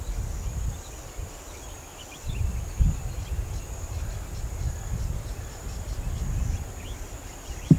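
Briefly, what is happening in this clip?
Outdoor bird calls over wind noise. First a bird gives a series of descending trilled calls over a low rumble.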